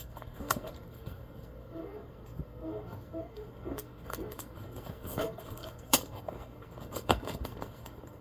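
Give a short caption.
Comic books being handled and sorted: scattered soft paper and plastic rustles and light taps.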